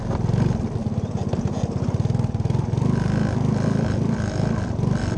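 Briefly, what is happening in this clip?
Three-wheeler ATV engine running steadily as the machine rides over rough ground.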